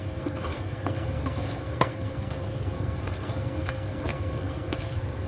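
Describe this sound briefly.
Steel spoon stirring and scraping masala around a steel kadhai as the masala is roasted: irregular clicks and scrapes of metal on metal, over a steady low hum.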